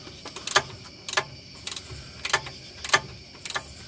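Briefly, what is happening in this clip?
Hand ratchet wrench clicking in irregular runs as a power steering rack mounting bolt is loosened.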